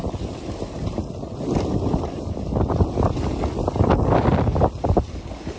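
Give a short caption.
Wind buffeting the microphone while sliding fast downhill, with the rough scrape of edges on packed snow that rises and falls through the run.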